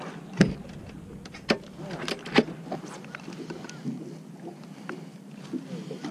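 Steady low hum of a fishing boat, with several sharp knocks and clatter on board, the loudest about half a second in.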